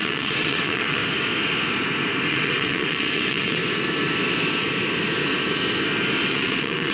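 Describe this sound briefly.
Jet airliner's turbine engines running steadily: a constant high whine over a low rumble, unchanging throughout.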